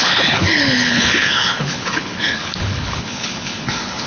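A laugh and a few words trail off in the first second, then near silence: room tone with a few faint clicks.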